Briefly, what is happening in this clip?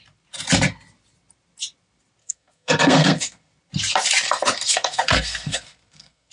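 Kraft-paper coffee bean bag crinkling and crackling as it is handled and opened, in bursts with short pauses.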